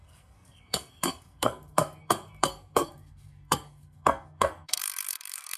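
A hatchet chopping into an Osage orange log, chipping off the bark: about ten sharp strikes, roughly three a second. About five seconds in, the sound changes suddenly to a dense, high-pitched rattling hiss.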